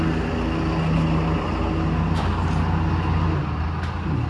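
A motor vehicle's engine idling steadily, fading away about three and a half seconds in.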